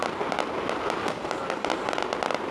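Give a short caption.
Aerial fireworks display: shells bursting in a rapid, unbroken barrage of sharp bangs, in stretches so dense that the reports merge into a continuous crackling rumble.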